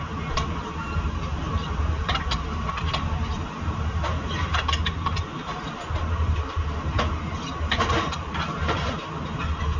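Scattered sharp metallic clinks and knocks of tools on car suspension parts, a few seconds apart, over a steady low mechanical hum.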